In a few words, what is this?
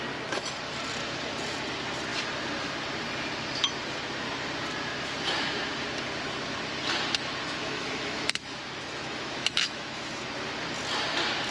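hand tools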